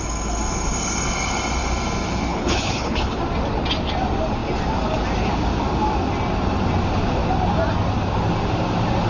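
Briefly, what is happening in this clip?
Amtrak passenger cars rolling past close by, with a steady rumble of wheels on rail.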